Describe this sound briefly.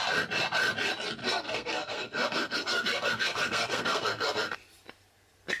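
Metal sprocket's tight bore being worked to fit a steel rod.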